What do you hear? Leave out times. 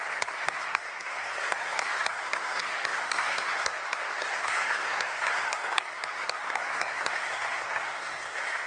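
Audience applauding.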